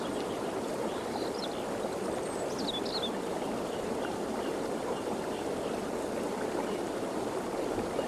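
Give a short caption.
Steady rushing noise.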